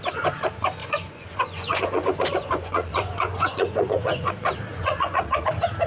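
A small flock of backyard chickens clucking busily, many short clucks several a second, as they peck at freshly tossed chopped greens.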